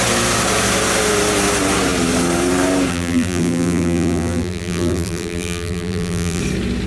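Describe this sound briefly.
1994 Toyota pickup's engine revving as it drives through a mud pit, the pitch climbing and dropping again and again as the throttle is worked over a steady low drone.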